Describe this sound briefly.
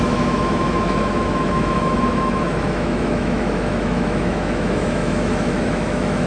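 Tangara double-deck electric train pulling out of an underground station platform: a steady, loud rumble of motors and wheels, echoing off the station walls.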